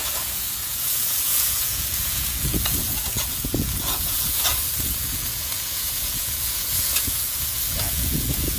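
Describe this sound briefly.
Hamburger patties sizzling on a small round grill, with short scrapes and clicks of a metal spatula against the grate as they are worked, over an uneven low rumble.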